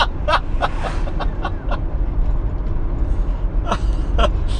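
Steady engine and road rumble heard inside the cab of a Fiat Fiorino delivery van driving along, with short breathy vocal sounds in the first second and again about four seconds in.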